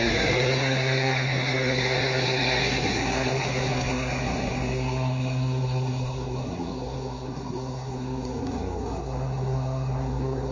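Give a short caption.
Small petrol engine of lawn equipment running.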